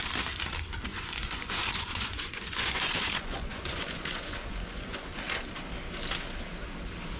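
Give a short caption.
Sheets of printer paper rustling and crinkling as they are handled, with scissors snipping through them to cut out small labels.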